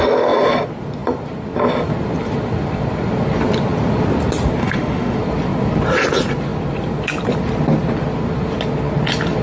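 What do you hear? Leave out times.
Eating sounds close to the microphone: chewing and mouth noises, with short clicks and a few louder scrapes of food and fingers on a ceramic plate, over a steady room hum.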